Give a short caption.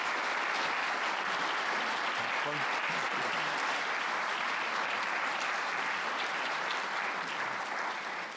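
An audience applauding steadily.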